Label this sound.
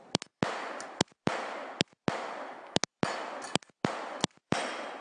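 pistol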